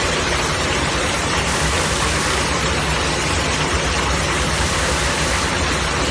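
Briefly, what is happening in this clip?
Wastewater sludge dewatering machine running: a steady, unbroken rush of water splashing through it, with a low steady hum underneath.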